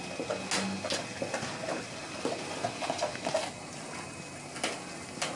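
Great Dane chewing a raw rabbit with the fur on: irregular wet crunching and cracking, with a sharp crack about half a second in and two more near the end.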